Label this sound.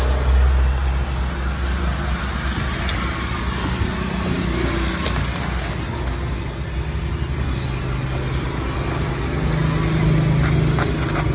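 vehicle engine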